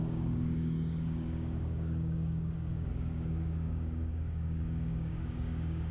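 Steady drone of a small propeller aircraft's engine heard from inside its cabin, with a low, even hum and a rush of air noise. It cuts in abruptly a moment in, after a brief silence.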